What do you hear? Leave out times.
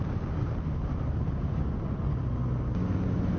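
Kawasaki Z900RS inline-four engine running steadily under way, with wind noise on the microphone.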